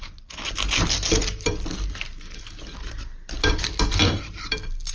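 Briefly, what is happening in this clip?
Knife and fork carving a whole roast chicken on a china plate: irregular scrapes and clinks of the cutlery against the plate, with the meat tearing as it is pulled off the bone.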